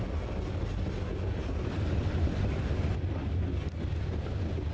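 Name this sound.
freight train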